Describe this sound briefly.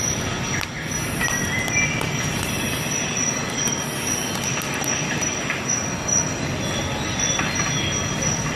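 Scattered sharp clicks of small steel tool bits and parts being handled in a plastic bit holder, a few of them louder, over a steady high whine and faint chirping sounds.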